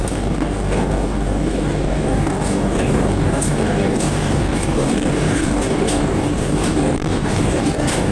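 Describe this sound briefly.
Steady low rumble of a train running, heard from on board, with occasional clicks.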